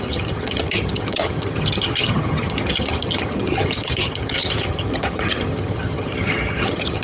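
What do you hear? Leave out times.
Clam shells clicking and wooden utensils tapping against a ceramic pot as steamed surf clams are picked out and eaten. Irregular sharp clicks, several of them loud, with soft chewing between.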